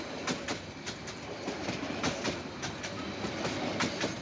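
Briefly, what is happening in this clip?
A diesel locomotive hauling a passenger train passes close by at speed.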